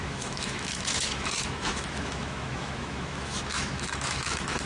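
Scissors cutting through parchment paper: short crisp snips in two clusters, about half a second in and again from about three and a half seconds in.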